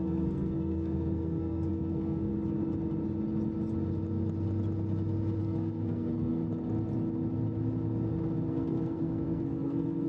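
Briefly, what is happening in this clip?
An Airbus A320's CFM56 jet engines run at taxi power, heard from inside the cabin over the wing. The sound is a loud, steady whine over a low rumble.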